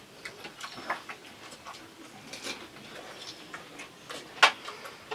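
Crisp pani puri shells cracking and being crunched while eaten: scattered small clicks and crackles, with one sharper crack about four and a half seconds in.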